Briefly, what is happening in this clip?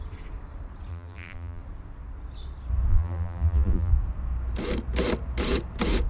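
Cordless drill driving screws into a pine frame to mount metal drawer slides: a few light knocks.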